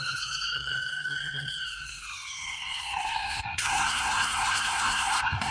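UK ambulance siren: one long wail that rises slowly and then falls, switching about two-thirds of the way through to a fast yelp of about five sweeps a second, and to slower sweeps near the end.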